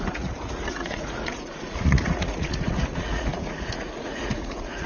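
Forever FM075 bike rolling over a rocky trail: tyres crunching on stones and the bike rattling and knocking, with a louder jolt about two seconds in.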